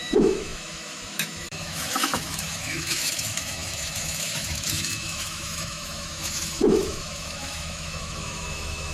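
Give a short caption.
Handling noise at a repair bench over a steady hiss.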